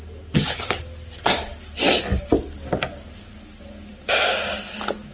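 Tarot cards being handled on a table: a few sharp taps and light knocks, the sharpest about a second in, then a short rustle about three and a half seconds in.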